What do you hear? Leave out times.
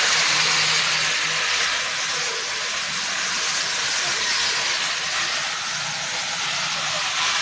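Steady rushing noise of rough, storm-driven sea surf breaking on the shore.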